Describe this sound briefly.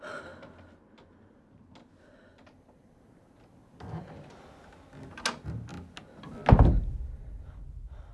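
A wooden door being handled.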